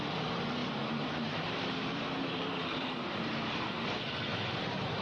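Demolition derby cars' V8 engines revving hard, their pitch rising and falling over a dense wash of noise.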